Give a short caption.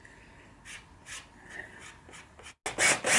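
Several bursts of rhythmic rubbing strokes on wood.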